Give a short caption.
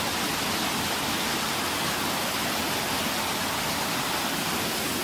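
Mountain stream and waterfall rushing steadily, an even hiss of running water.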